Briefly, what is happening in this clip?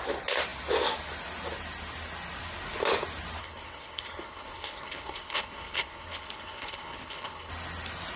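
Hard plastic 3D-printed PLA parts clicking and knocking as they are handled and fitted together.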